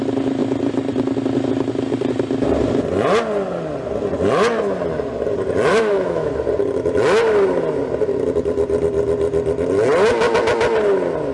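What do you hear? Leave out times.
Race motorcycle engines idling steadily.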